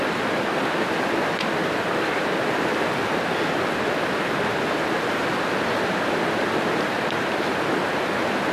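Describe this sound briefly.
Creek water rushing steadily.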